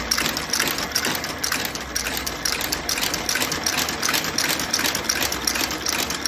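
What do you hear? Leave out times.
Outsole stitching machine running, its needle and shuttle working a rapid, even stream of lockstitches through a rubber outsole and leather midsole.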